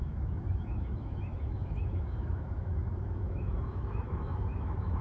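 Steady low rumble of wind on the microphone, with a faint run of short, evenly spaced chirps from a distant bird.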